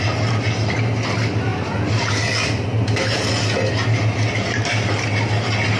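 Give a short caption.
Wooden spatula stirring thin sugar syrup in a granite-coated non-stick pan: faint sloshing of liquid and light scrapes against the pan, over a steady low hum.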